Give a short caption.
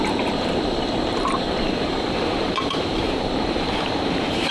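Clicks and knocks of an insulated flask being opened and closed, with a short pour of liquid from it into a small camping pot, over a steady background hiss.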